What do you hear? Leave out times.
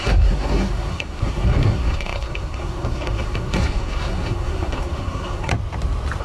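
Steady low wind rumble on the microphone, broken by a few sharp clicks and knocks from movement nearby.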